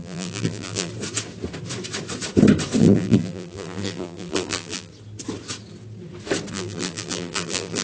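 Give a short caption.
Trowel and straight wooden batten scraping and raking across a gritty sand-and-cement mortar bed as it is spread and screeded level, a long run of quick scratchy strokes. A few louder knocks stand out.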